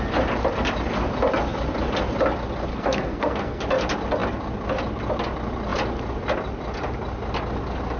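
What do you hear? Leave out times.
Diesel engine of a skip-loader lorry towing a trailer as it pulls away.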